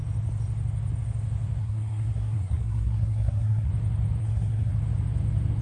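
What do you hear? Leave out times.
TasRail TR-class diesel locomotives on a slow-moving freight train.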